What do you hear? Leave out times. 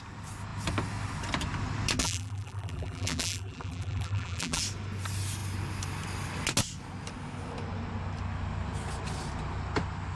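Nail gun driving nails into the backer board.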